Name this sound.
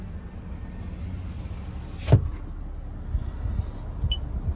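power window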